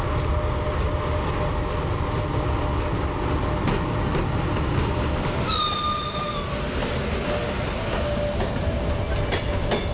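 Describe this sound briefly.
EP1M electric locomotive hauling a passenger train close by.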